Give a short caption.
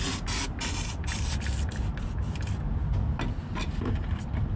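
A hand-pump spray bottle hissing in short bursts into an empty rear axle housing, with a rag rubbing and wiping around inside the steel housing to clean it out.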